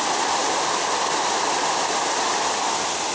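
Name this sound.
stream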